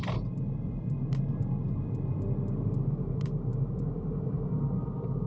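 Steady low rumble of road and tyre noise inside the cabin of a Toyota Corolla Hybrid driving along a city street, with faint light clicks over it.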